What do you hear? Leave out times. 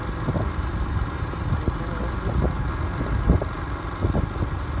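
Motorcycle riding steadily along a road: the engine runs under a low rumble of wind buffeting the microphone, with irregular short knocks.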